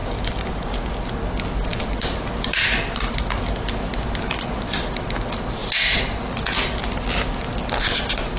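Hard clear-plastic iPod Touch display box being worked open by hand: sharp plastic clicks and short scraping rustles as the lid slides against the base, the loudest about two and a half and five and a half seconds in.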